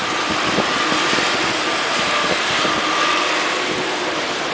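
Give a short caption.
Steady mechanical engine noise with a low hum, and a few short knocks.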